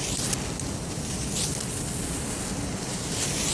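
The lit fuse of a small candy-wrapper firecracker hissing and sparking, with a few faint crackles as sparks spit off.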